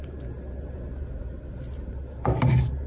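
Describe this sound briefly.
Food being cut on a cutting board: irregular sharp knife knocks and taps.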